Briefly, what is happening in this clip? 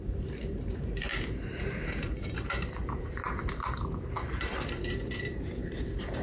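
A puppy eating from a metal food bowl: irregular crunching and clicking of food and teeth against the bowl.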